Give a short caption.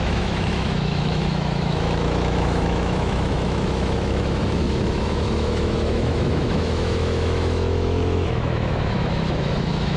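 Kart engine heard onboard, running at speed.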